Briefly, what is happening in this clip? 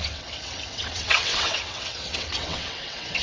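Garden hose spray nozzle spraying water onto a motorcycle tire and wheel rim: a steady hiss and splash of water, with a few small knocks.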